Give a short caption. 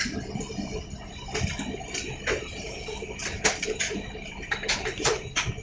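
Airliner cabin noise while taxiing: a steady low hum with many irregular sharp clicks and ticks over it.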